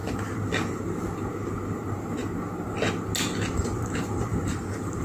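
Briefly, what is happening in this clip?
Chewing and crunching of raw vegetables close to the microphone.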